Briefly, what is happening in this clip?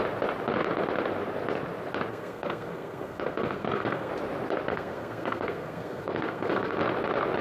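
Aerial fireworks display heard from about 700 m away.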